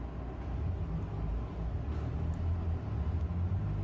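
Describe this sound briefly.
Outdoor street ambience: a steady low rumble of traffic with people's voices in the background and a few faint clicks.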